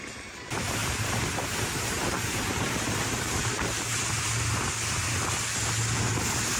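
Small motorboat under way on open sea: wind buffeting the microphone and water rushing past the hull over a steady low motor hum, starting suddenly about half a second in.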